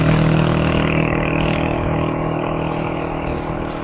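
A motor vehicle's engine passing on the highway and fading steadily as it drives away.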